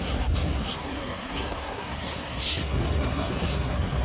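Scattered faint bird chirps over a low, steady rumble.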